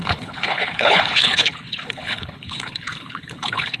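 Water lapping and splashing against the hull of a small outrigger boat at sea, in irregular soft splashes, the loudest about a second in.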